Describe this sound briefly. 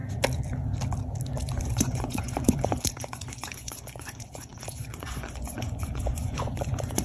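A beagle licking whipped cream and smacking its lips.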